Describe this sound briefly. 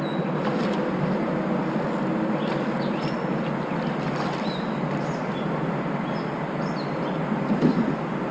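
Fishing kayak under way along the bank.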